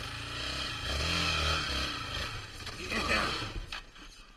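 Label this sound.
ATV engine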